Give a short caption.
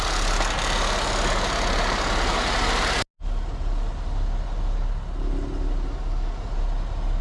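Semi-truck's diesel engine running with a steady low drone, heard from inside the cab.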